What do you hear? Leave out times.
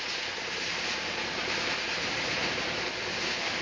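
ZSF30 concrete reclaimer (sand-and-stone separator) running steadily under load: a constant hissing, churning wash of water and wet aggregate over a low machinery hum.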